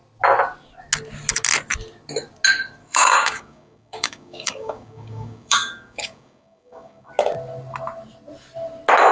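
A spoon clinking and scraping against bowls as wet cat food is scooped out and dished into feeding bowls, with bowls knocked down onto hard stands. It comes as a string of sharp, irregular clinks, the loudest a little over half a second in, about two and a half seconds in and near the end.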